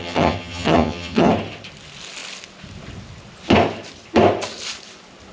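Six hard knocks on the tipped-over deer feeder, striking it to drive out the wasps nesting inside. Four come about half a second apart, then two more after a pause, each ringing briefly.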